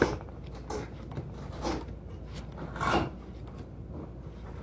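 Pokémon trading cards being handled and slid against each other: a few soft, short rustles about a second apart, the loudest about two and a half seconds in.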